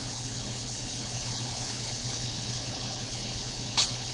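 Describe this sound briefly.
Chicken sizzling on a hot teppanyaki griddle while metal cooking utensils scrape, chop and tap against the steel plate in sharp, irregular clacks, over a steady low hum.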